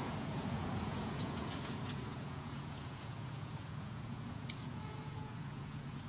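Steady outdoor ambience: a continuous high-pitched insect chorus over a steady low rumble, with a couple of faint ticks near the end.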